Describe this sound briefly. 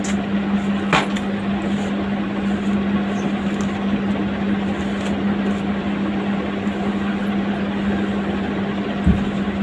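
A steady electric motor hum with an even hiss beneath it, broken by a few faint clicks and one soft low thump.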